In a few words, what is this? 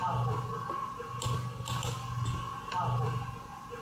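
computer mouse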